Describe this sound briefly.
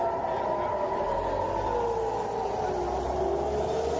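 Civil-defence air-raid sirens wailing, each rising and falling slowly in pitch, again and again, with more than one siren overlapping out of step: a missile-attack alert.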